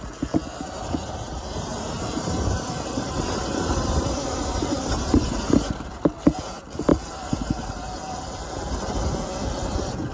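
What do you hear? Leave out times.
Sur-Ron Ultra Bee electric dirt bike ridden up a dirt trail: a steady rush of wind and tyre noise on loose dirt, broken by irregular knocks and thumps as the bike goes over bumps.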